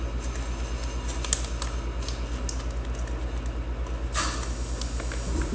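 Rear axle of a dirt bike being worked out of the wheel hub: a few light metallic clicks, then two short metal-on-metal scrapes about four and a half and five and a half seconds in, with the axle sliding out freely. Under it a steady low hum with a fast even pulse, from a machine running in the background.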